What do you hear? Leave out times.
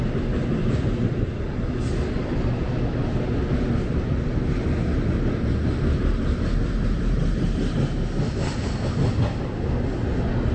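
Double-stack container freight train rolling across a steel trestle bridge overhead: a steady, loud rumble of wheels and cars on the bridge.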